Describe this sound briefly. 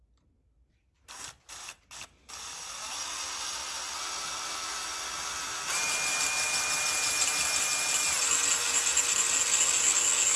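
DeWalt XR cordless drill with a 7/32 cobalt bit boring into a heat-treated steel scissors blade held in a vise, the steel harder than expected. After a few short trigger blips.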